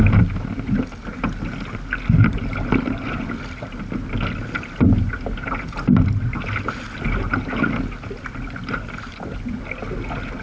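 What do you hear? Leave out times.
Sea kayak moving through choppy water.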